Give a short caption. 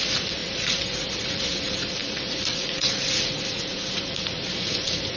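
Small square of origami paper being folded and creased by hand: soft rustling with scattered sharp clicks and taps as fingers press the folds down, a handful of them louder. A steady hum runs underneath.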